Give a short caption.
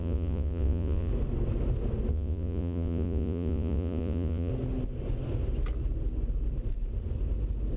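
Audi RS4 B5's 2.7-litre twin-turbo V6 pulling hard, its note climbing several times and dropping back at each gear change, heard inside the cabin over heavy road and wind noise.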